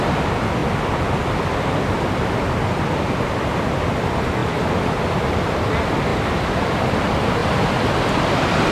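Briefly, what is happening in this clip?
Rushing mountain stream: a steady, loud rush of white water tumbling over rocks.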